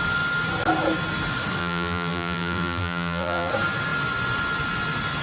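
CNC router with automatic tool changer running: a steady high whine from the spindle over a constant hiss.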